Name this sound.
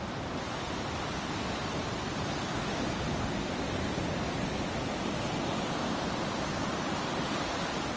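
ocean waves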